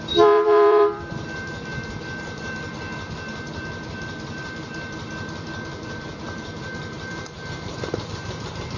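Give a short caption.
Miniature railroad train running on its track with rhythmic clicking from the wheels.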